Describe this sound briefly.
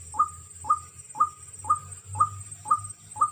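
White-breasted waterhen (ruak-ruak) call.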